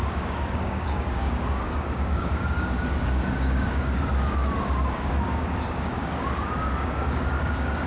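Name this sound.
siren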